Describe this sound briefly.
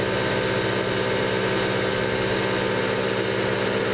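A large radio-controlled scale helicopter's mechanics and rotor running, heard from a camera inside its cabin as a steady mechanical drone with whining tones.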